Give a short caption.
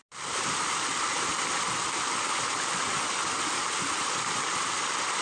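Many fountain jets spraying up and splashing back down into a pool: a steady rushing of falling water.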